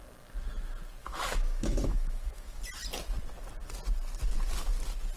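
Plastic shrink-wrap on a cardboard hobby box crinkling and rustling as gloved hands handle and turn the box, in several short bursts.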